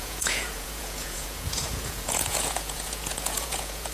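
A foil chip packet being handled, with faint, irregular crinkling rustles through the second half. A single sharp click comes about half a second in.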